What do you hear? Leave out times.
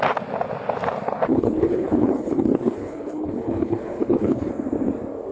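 Wind buffeting the microphone in irregular gusts.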